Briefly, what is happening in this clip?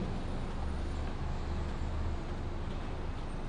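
Street traffic noise: a dense, steady rumble of road vehicles that starts abruptly.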